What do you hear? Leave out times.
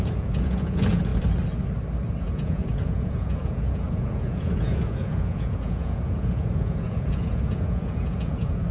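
Inside a single-deck bus driving along an open road: steady engine and road rumble.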